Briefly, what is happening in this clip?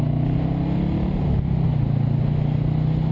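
A 1978 Yamaha XS400's air-cooled parallel-twin engine running steadily under way, with wind rushing past the microphone.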